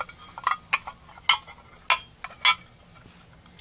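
Short hard clinks and knocks of a galvanized pipe tee and a red plastic part being handled: a sharp click at the start, a few faint taps, then three louder clinks between about one and a half and three seconds in.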